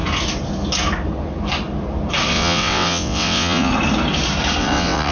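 Water poured from a plastic bottle into a narrow-necked plastic water bottle: a few short splashes at first, then, a couple of seconds in, a steady stream filling the bottle.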